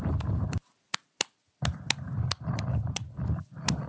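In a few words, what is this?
rake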